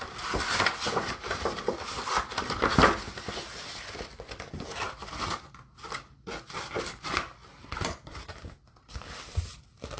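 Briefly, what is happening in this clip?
Paper documents and a USPS Priority Mail envelope being handled: rustling and crinkling in irregular bursts with a few short pauses.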